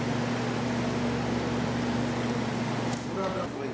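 Indistinct voices over a steady low hum. A click about three seconds in, after which the background changes.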